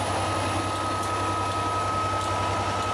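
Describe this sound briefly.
Class 67 diesel locomotive running slowly through the station hauling coaches.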